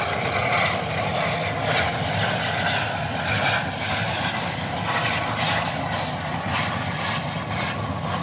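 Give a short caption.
Steam locomotive working hard under load on the line.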